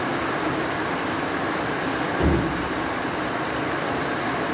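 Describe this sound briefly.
Heavy rain falling steadily on grass and trees, an even, unbroken hiss.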